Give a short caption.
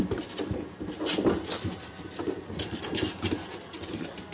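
Pug scrabbling and rolling on a quilted mat over a hard floor.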